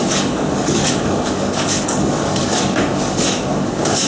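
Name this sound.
nunchaku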